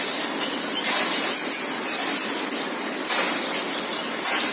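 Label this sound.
sparrow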